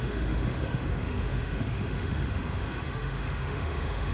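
Hopper wagons of a freight train rolling past on a curve: a steady low rumble of steel wheels on rail.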